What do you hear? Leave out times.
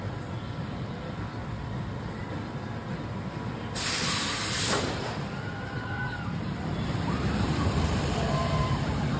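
Vekoma Boomerang steel shuttle roller coaster train rumbling along its track through the loop, with riders screaming. It goes quieter while the train is held up the spike.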